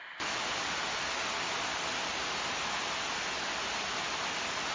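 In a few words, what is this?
rain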